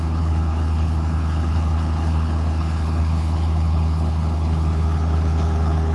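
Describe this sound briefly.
Bobcat CT1025 sub-compact tractor's diesel engine running at a constant speed while its backhoe is worked, a deep, even hum.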